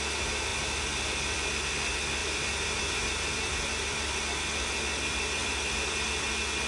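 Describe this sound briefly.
Electric mixer running steadily, its beaters whipping cream toward soft peaks.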